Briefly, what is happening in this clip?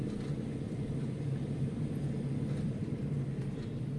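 Car running on the road, heard from inside the cabin: a steady low engine hum with road noise.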